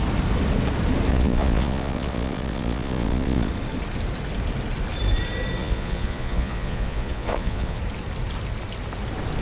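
Steady rain falling, an even patter over a low rumble, with one sharp tap a little after seven seconds in.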